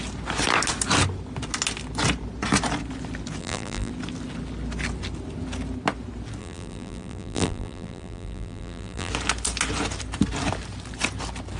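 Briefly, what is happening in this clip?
Fluffy pink clay slime being pressed, squished and stretched by hand, giving scattered soft pops and crackles.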